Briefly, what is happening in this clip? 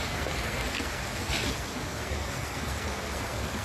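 Steady rain falling on garden leaves and ground, an even hiss with a few sharper drips landing close by now and then.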